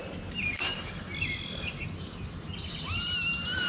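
Wild birds chirping and whistling over a faint outdoor hiss, with a clear held whistle in the last second. A single short click about three-quarters of a second in.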